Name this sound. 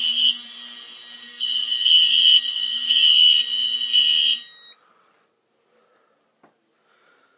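fire alarm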